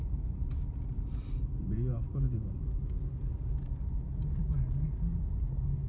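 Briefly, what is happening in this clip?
Loud, steady low rumble of a car driving, heard from inside the cabin, with a constant low hum.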